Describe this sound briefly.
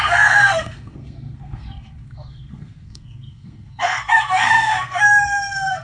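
Roosters crowing.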